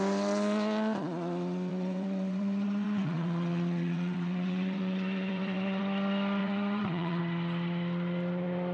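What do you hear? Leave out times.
VW Polo GTI R5 rally cars' turbocharged 1.6-litre four-cylinder engines accelerating hard. Engine pitch climbs through each gear and drops sharply at every upshift.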